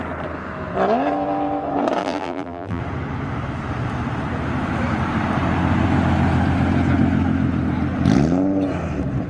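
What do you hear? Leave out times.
Cars accelerating past one after another, engines revving.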